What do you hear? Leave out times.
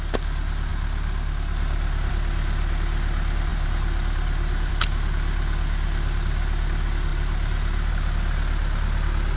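MTZ 552E tractor's diesel engine running steadily, driving the POSCH HydroCombi 22 log splitter's hydraulic pump. A few sharp knocks from wood and splitter parts come through now and then.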